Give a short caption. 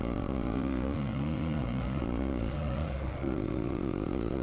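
Yamaha off-road motorcycle engine being ridden, its revs rising and falling repeatedly as the throttle is opened and closed.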